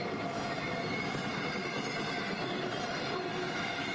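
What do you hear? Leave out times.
Empty intermodal spine cars of a freight train rolling past: a steady rumble and rattle of steel wheels on rail, with several high, steady squealing tones from the wheels over it.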